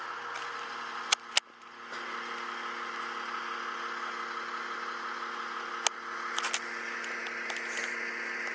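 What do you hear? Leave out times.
Freightliner garbage truck's diesel engine running steadily.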